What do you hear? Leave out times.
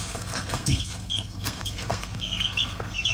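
Young chicks, about two weeks old, peeping softly in short scattered chirps.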